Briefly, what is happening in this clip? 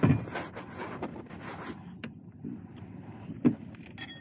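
Hand-handling noise of a part being refitted: irregular knocks, clicks and rustling.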